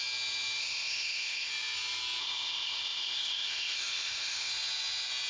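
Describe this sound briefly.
Angle grinder with a cutoff wheel cutting steel: a loud, steady whine with grinding, held in the cut without a break.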